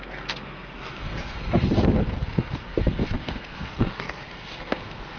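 Wind buffeting the microphone outdoors over a steady low rumble, with a loud rough gust about one and a half seconds in and a few short sharp buffets after it.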